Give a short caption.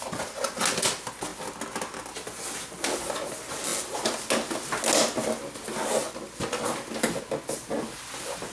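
Irregular rustling, scraping and light knocking of a large cardboard dinosaur head being handled and moved about.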